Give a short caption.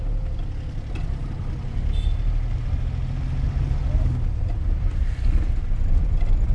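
Cab of a 1984 Daihatsu Hijet 1000 on the move.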